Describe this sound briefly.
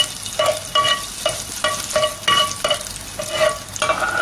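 Chopped garlic sizzling in hot oil in a frying pan, with a spoon scraping and stirring against the pan in quick strokes.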